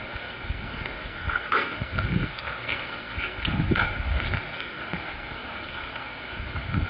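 Two sharp knocks over a faint steady background, one about one and a half seconds in and another about two seconds later.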